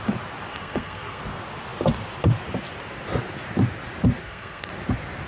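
Footsteps on dry leaf-covered forest ground: a run of dull thumps about twice a second, starting about two seconds in, over a steady faint hiss.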